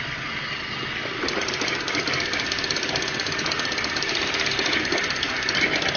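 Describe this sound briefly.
A motorized toy train running on plastic track.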